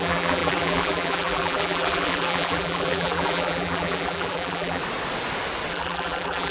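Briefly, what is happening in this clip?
Small sea waves breaking and washing up a sandy beach right at the microphone.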